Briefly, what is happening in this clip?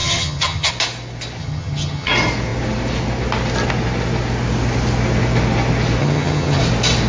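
Commercial kitchen work noise: metal pans, bowls and utensils clattering and clinking in scattered knocks.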